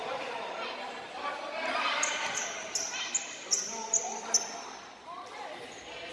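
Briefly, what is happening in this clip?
Sounds of a basketball game in an echoing gym.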